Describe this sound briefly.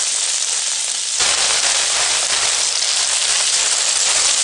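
Hilsa fish steaks sizzling steadily as they shallow-fry in hot oil in an aluminium kadai.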